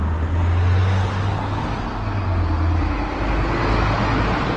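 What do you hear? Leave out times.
Road traffic passing close by.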